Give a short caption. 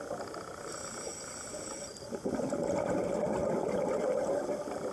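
Scuba diver breathing through a regulator underwater.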